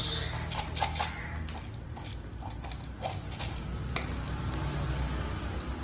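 Dried whole-spice pieces clicking and rattling against a small metal tin as fingers rummage through them, with a short scraping hiss at the start and scattered clicks after.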